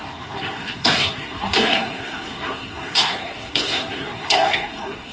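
Metal spatula knocking and scraping against an aluminium wok while stir-frying chopped greens. It makes about six sharp clanks at irregular gaps of roughly a second, and each rings briefly.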